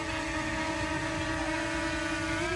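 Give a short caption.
DJI Mini 2 quadcopter's propellers whining steadily as it hovers and descends a few metres overhead.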